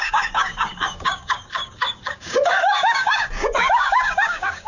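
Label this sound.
laughter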